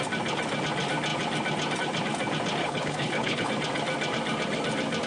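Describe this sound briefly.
Hobart L800 80-quart dough mixer running empty, its motor and gear drive giving a steady mechanical whir with a fine, rapid rattle.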